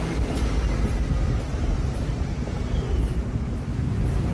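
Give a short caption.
Street traffic.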